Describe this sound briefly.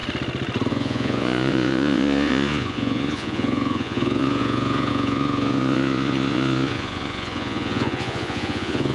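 Motocross dirt bike engine running hard around a track, its pitch rising and falling repeatedly as the rider works the throttle and gears.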